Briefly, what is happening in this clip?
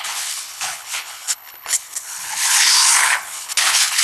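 Cardboard delivery box being opened and plastic grocery packaging crinkling and rustling in irregular bursts as the groceries are handled and lifted out, with a few short sharp taps.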